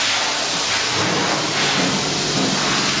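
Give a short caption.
Loud, steady hiss.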